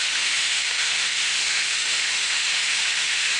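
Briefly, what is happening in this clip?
Pork belly and chicken pieces frying in hot oil, a steady crackling sizzle.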